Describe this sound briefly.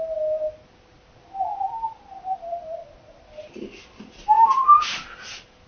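A person whistling a slow, wandering tune.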